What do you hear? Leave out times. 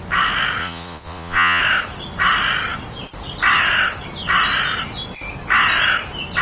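Crow cawing.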